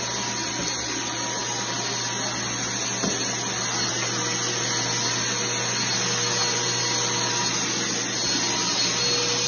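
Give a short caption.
Eureka Maxima vacuum cleaner running steadily, its floor tool on the wand being pushed and pulled over carpet.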